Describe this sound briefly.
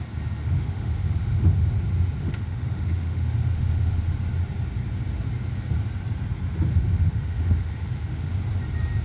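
Steady low rumble of a car's engine and tyres heard from inside the cabin while driving slowly in city traffic.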